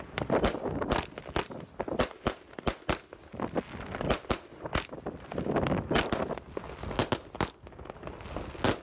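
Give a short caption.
Consumer aerial fireworks (the 'Lumberjack' item) firing shot after shot and bursting overhead.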